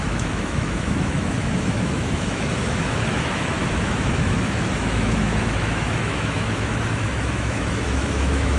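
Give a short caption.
Heavy rain pouring down steadily as a dense hiss.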